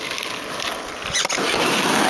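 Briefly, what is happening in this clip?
Skateboard wheels rolling over rough asphalt, with repeated clacks of the board's tail and deck snapping and landing as tricks are tried.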